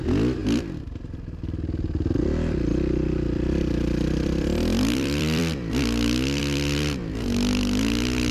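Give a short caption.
2005 Suzuki RM-Z 450's single-cylinder four-stroke engine, ridden hard, revving up and dropping back over and over as the throttle is worked, heard from a helmet camera.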